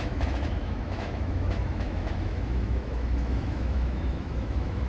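Steady low background rumble, with a few light clicks in the first two seconds or so as cable connectors are handled and plugged in on a computer motherboard.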